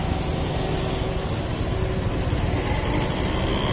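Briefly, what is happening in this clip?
A small scooter engine running at low speed in traffic, with other vehicles around.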